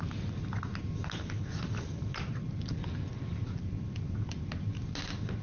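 Light, irregular clicks and taps of a plastic template guide and cutting blade being moved and pressed against poster board on a cutting mat, as paper strips are cut and scored; one sharper click comes about four and a half seconds in.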